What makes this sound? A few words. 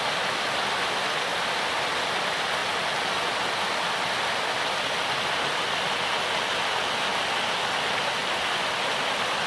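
stream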